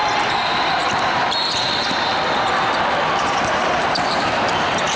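A basketball bouncing on a hardwood court during play, with short sharp knocks over the steady din of a large hall.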